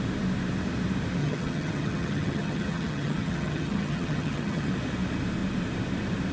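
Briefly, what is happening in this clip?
Steady wind rushing during a hurricane's outer bands, with a constant low hum underneath.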